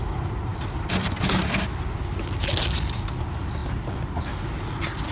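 Crunching and scraping in packed snow, a few short bursts, over a low steady rumble.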